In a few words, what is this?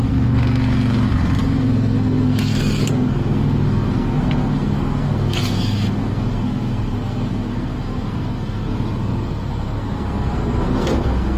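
engine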